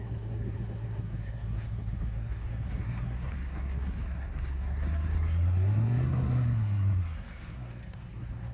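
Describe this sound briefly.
Range Rover Classic's 3.9-litre Rover V8 engine running at low revs as the truck crawls off-road.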